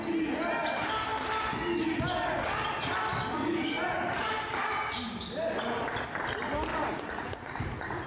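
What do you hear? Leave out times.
Basketball game in a sports hall: the ball bouncing on the court and players' voices calling, echoing in the hall.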